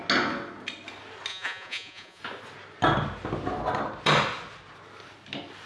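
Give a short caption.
Plastic socket insert and cover plate being pushed and fitted into a cavity wall box in plasterboard by hand: irregular clicks, knocks and scrapes of hard plastic.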